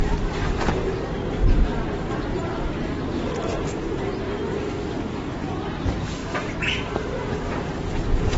芳苑村, Fangyuan Township - the wind
The sound of the wind, On the streets of a small village
Zoom H6 MS
Changhua County, Taiwan, 9 March 2014, ~08:00